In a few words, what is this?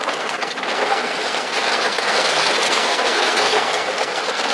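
rain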